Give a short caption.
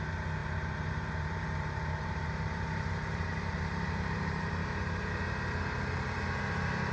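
Oshkosh M1070 heavy-haul tractor's diesel engine running steadily as it pulls a loaded trailer, growing louder as the truck comes up and passes close by.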